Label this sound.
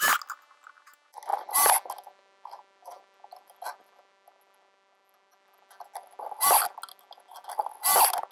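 mitre saw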